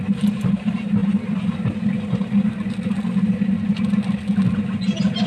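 Steady low mechanical hum, like a running motor, with a few short high chirps near the end.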